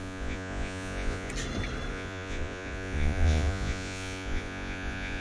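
Car moving slowly, heard from inside the cabin: steady engine and road rumble that swells louder about halfway through.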